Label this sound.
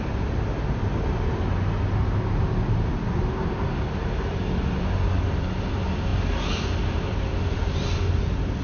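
ambient noise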